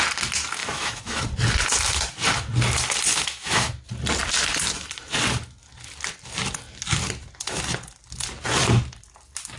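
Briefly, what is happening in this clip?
Bead-filled crunchy slime being pressed and kneaded by hand, crackling and clicking in irregular bursts with short pauses between squeezes.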